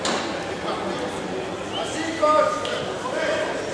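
Voices calling out across a large sports hall during a basketball game, with a sharp knock about a quarter second in and a louder call about two and a half seconds in.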